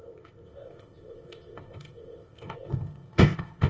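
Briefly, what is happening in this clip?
Metal chopsticks clicking lightly against a nonstick frying pan and against each other while picking up a pan-fried dumpling.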